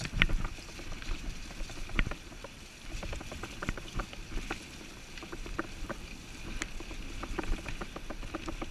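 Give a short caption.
Mountain bike riding fast over a dirt trail, heard from a handlebar-mounted camera. The tyres rumble on the ground, and the bike rattles and knocks over bumps.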